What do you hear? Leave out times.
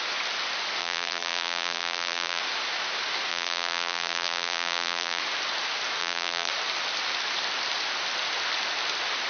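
Heavy summer rain falling steadily: an even hiss scattered with fine drop ticks.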